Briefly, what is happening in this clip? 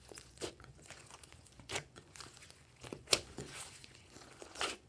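Hands squeezing, kneading and pulling apart a mass of glossy slime mixed with foam clay and glitter: irregular sticky clicks, pops and crackles.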